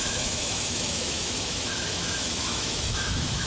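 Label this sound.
outdoor ambience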